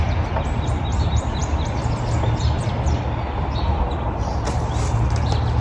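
Outdoor backyard ambience: a low, steady rumble with faint bird chirps scattered through it.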